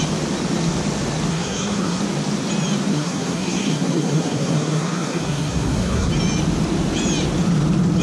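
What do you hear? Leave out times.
Birds calling in short, repeated high notes over wind noise on the microphone.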